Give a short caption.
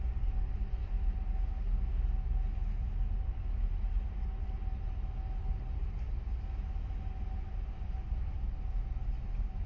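Steady low engine rumble of a vessel on the water, with a thin steady whine above it.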